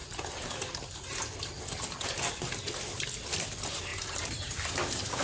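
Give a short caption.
Young pigs eating dry meal from a concrete trough: a steady run of irregular wet smacking and chewing clicks.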